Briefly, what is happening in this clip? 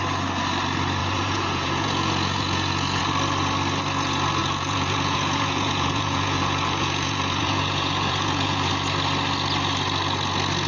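Swaraj 855 FE tractor's three-cylinder diesel engine running steadily as it pulls a rotary tiller through a flooded, muddy paddy field.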